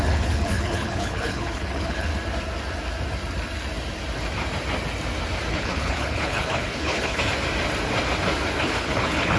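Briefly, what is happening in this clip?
Freight train of diesel locomotives and tank cars passing.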